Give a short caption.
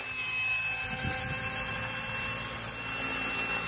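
Radio-controlled model helicopter hovering: a steady high whine over the rotor's hum.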